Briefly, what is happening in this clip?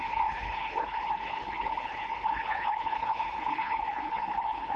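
SMRT C151B train running at speed, heard inside the carriage: a steady loud rumble of wheels on rail with a constant high whine running through it.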